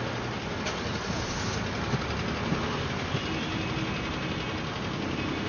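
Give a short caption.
Steady rumble of a running vehicle.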